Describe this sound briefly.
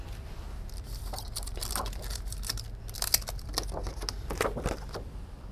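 Paper picture cards rustling and tapping against a whiteboard as they are handled and put up.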